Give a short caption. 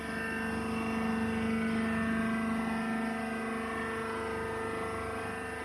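Vertical wood-shaving baler's hydraulic power unit, electric motor and pump, running with a steady hum made of several fixed tones.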